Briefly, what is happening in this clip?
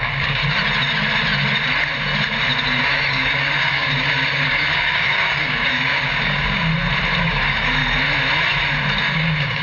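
Onboard sound of a small racing vehicle's engine at speed, its pitch repeatedly dropping and rising again as it slows for bends and accelerates out, under constant loud wind rush on the camera.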